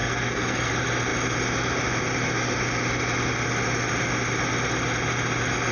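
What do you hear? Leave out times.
DC TIG (GTAW) welding arc at about 110 amps running a filler pass on 304L stainless pipe, ER308L filler wire fed into the puddle.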